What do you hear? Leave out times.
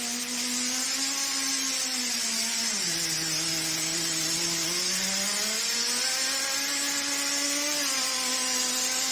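Portable in-situ crankpin grinding machine running on the crankshaft of a MAN B&W 5L16/24 engine: a steady motor whine over a hiss.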